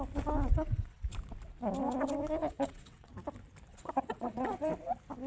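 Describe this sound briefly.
Chickens clucking in short, repeated calls, over quick light ticks of an Asil rooster pecking grain from a palm.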